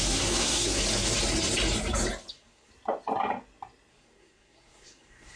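Kitchen tap running at full flow into a sink, then shut off abruptly a little under two and a half seconds in, followed by a few short clunks.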